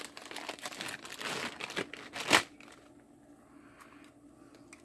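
Clear plastic zip-lock bag crinkling as it is handled, a rapid run of crackles ending in one sharp, loud crackle about two and a half seconds in; after that only a few faint ticks.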